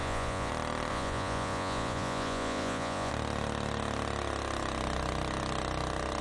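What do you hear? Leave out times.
Predator 212 single-cylinder four-stroke engine on a surface-drive mud motor, upgraded with a go-kart kit, running at speed and pushing a small jon boat.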